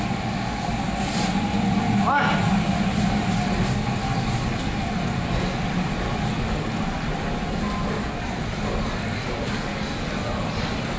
Zhongzheng Rd., Xizhi Dist., New Taipei City - Traditional markets